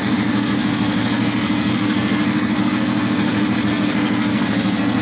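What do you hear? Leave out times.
Lancia Stratos rally car's V6 engine idling steadily.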